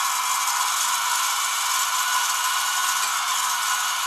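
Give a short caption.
Rollback tow truck's winch running steadily under load, a constant whine with a low hum beneath, as it draws a pickup truck up onto the bed.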